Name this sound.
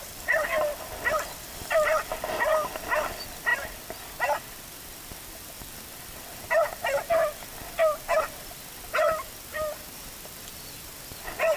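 dog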